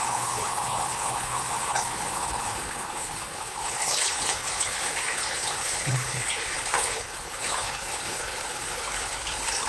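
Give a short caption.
Barber-shop sink tap running, the stream splashing over a client's head into the wash basin as his hair is rinsed.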